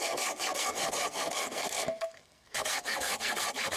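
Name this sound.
saw and hatchet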